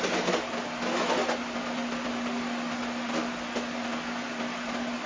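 Wet/dry shop vacuum motor running with a steady hum. Over it, wet carpet being pulled up off the floor gives short rustling scrapes in the first second and a half and again near the four-second mark.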